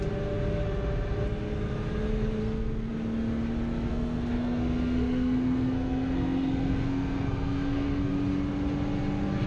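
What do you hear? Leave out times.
BMW 323ti's straight-six engine heard from inside the cabin on a track lap.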